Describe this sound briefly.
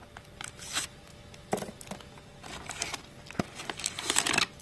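Plastic and foil sweet wrappers crinkling and rustling in irregular bursts as they are handled, with a few sharp clicks of packaging.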